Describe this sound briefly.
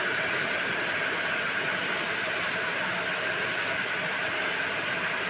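High-speed needle loom running, weaving nylon belt webbing, with a steady, fast mechanical rattle.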